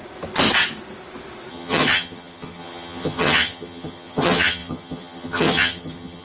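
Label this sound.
brad nailer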